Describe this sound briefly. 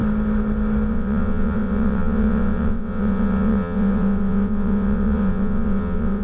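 Sport motorcycle engine running at a steady cruise.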